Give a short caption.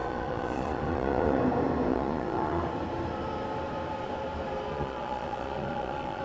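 Hanshin 1000 series electric train running between stations, heard from inside the car.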